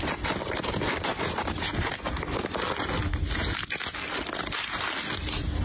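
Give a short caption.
Close-up rustling and crinkling of packaging and fabric being handled, dense and crackly, changing character at a few abrupt cuts.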